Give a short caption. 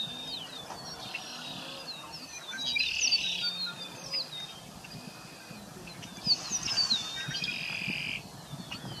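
Greater prairie chickens displaying on a lek: the males' booming, a low hollow moan repeated again and again, with higher sliding calls over the top.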